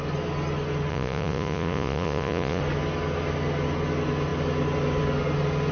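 Kubota tractor's diesel engine running steadily, heard from the driver's seat as an even, unchanging drone.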